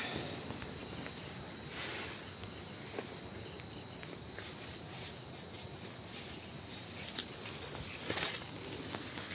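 Steady, high-pitched chorus of field insects such as crickets, with a single sharp click about a third of half a second in and a few faint ticks later.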